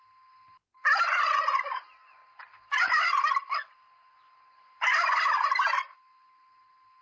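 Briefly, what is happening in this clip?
Domestic turkeys gobbling.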